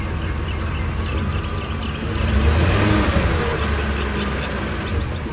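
Outdoor ambience: a steady low hum with faint insect chirping, and a rushing sound that swells about two seconds in, then slowly fades.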